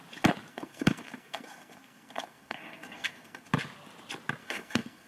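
Basketball bouncing on a hard court: a few sharp thuds at uneven spacing, with shoes scuffing and stepping between them.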